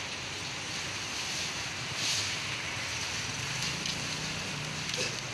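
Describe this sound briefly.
Steady din of vehicle engines and traffic, with a low rumble and a few faint brief rustles.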